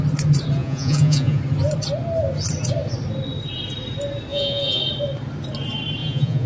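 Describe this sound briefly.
Small hand scissors snipping plant foliage.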